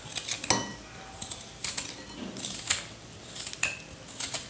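Hand-held vegetable peeler scraping the brown skin off a piece of fresh coconut meat in short, quick strokes, about eight in a row.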